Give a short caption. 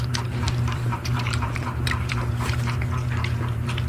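Close-up mukbang eating sounds: several people chewing and smacking their lips on barbecue skewers and kinilaw, a steady run of small wet clicks over a constant low hum.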